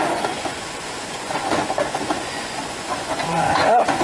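A few light clicks and taps of small craft supplies handled on a worktable, with a short voice sound near the end.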